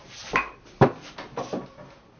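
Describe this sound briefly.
A wooden rolling pin rolling out thin pizza dough on a kitchen table, with many sharp knocks at irregular intervals as the pin bumps and is pressed down, and a few brief rubbing hisses as it slides over the floured dough.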